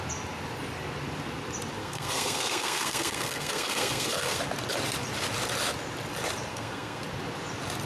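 Rustling and scratching noise for about four seconds, starting about two seconds in, with sharp crackles in it, over a faint steady hiss.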